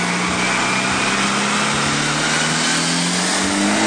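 Isuzu D-Max diesel pickup engine on a chassis dyno in a full-throttle pull, its note climbing steadily in pitch over the rush of the spinning rollers and tyres, and growing louder near the end.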